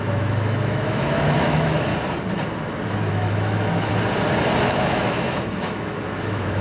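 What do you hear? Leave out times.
Driving noise of a large road vehicle heard from inside the cab: steady engine drone and road noise.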